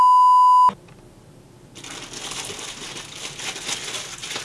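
A steady single-pitch test-tone beep, the kind played under colour bars, lasting just under a second and cutting off suddenly. From about two seconds in comes the soft crinkling of a food wrapper being handled.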